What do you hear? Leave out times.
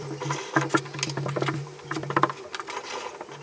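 Small hand-operated screw press being turned down onto a steel pin and collar: faint, irregular clicks and light scraping of metal parts.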